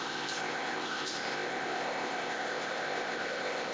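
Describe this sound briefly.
Balfor A18 C vertical hydraulic log splitter, driven by the tractor it is mounted on, running steadily with a whine whose pitch shifts a few times as the ram works. Several sharp cracks and knocks of a log splitting and wood pieces dropping break in.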